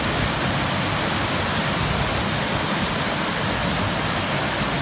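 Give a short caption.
Creek water pouring over a low concrete weir and churning in the pool below: a steady, unbroken rush of falling water.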